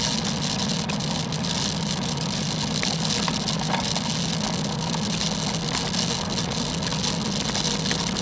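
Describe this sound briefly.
Steady road and wind noise of a bicycle ride on wet roads, picked up by a bike-mounted action camera, with a few faint ticks.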